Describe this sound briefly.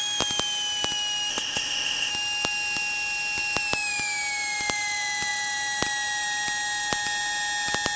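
High-pitched whine inside a single-engine light aircraft's cockpit during the landing.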